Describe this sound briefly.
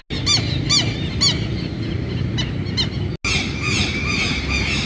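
Wild birds calling outdoors.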